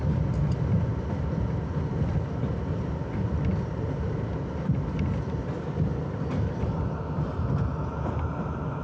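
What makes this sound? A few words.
subway train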